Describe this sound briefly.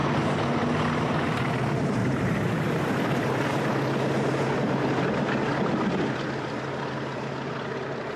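A convoy of BR diesel locomotives, a Class 40 leading two Class 50s with a Class 45 on the rear, approaches with its engines growing louder.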